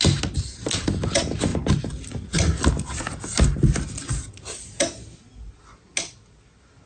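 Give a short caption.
Sublimation paper and tape being handled and re-taped.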